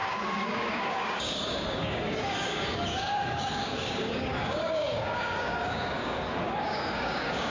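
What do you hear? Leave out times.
Live game sound in a gym: many overlapping voices from the crowd and players, talking and shouting, with a basketball bouncing on the court.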